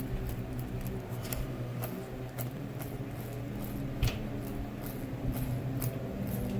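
Light, irregular clicking and ticking from a small brass-and-stainless-steel flyball governor's gears and linkage as its pulley is turned by hand, over a steady low hum.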